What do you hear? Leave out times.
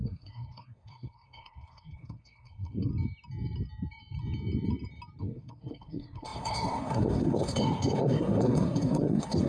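Livestock bells on grazing cattle clinking and clanking irregularly.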